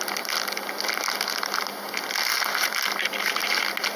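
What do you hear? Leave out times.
A clear plastic bag crinkling in irregular crackles as fingers handle the stone specimen sealed inside it, with a few louder crinkles scattered through.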